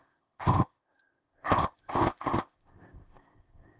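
Airsoft electric gun (AEG) firing five short full-auto bursts at close range, each a quick rattle of shots, all within about the first three seconds.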